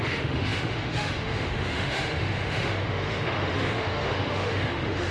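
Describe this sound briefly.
Container wagons of a long intermodal freight train rolling past: a steady rumble of steel wheels on rail with a thin high ringing from the wheels.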